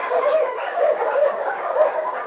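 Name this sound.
dog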